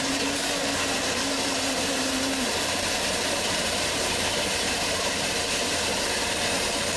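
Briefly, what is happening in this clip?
Concrete deck finisher running steadily as its carriage and finishing roller work across fresh concrete.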